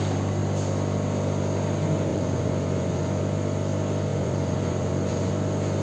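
Steady low electrical hum, mains-type, with a faint hiss over it; the cream being poured onto the chocolate makes no distinct sound.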